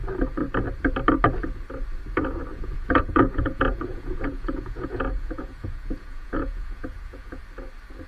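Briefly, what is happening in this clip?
2007 JLG E450AJ electric articulating boom lift working as its boom moves and its turret turns.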